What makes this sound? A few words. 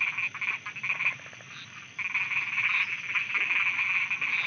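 frogs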